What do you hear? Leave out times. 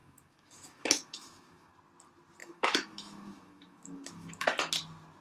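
Tarot cards being dealt one at a time onto a table.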